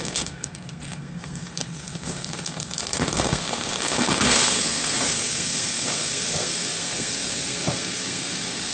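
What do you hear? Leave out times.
Air hissing steadily into a slit vacuum-sealed plastic bag as a compressed pocket-spring mattress expands inside it, with the plastic wrap crinkling and popping now and then. It starts with a burst of crackling and clicks, and after a loud peak the hiss slowly fades.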